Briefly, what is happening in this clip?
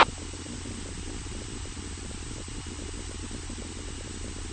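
Steady drone of a Cirrus SR20's four-cylinder piston engine and propeller heard inside the cockpit in cruise flight.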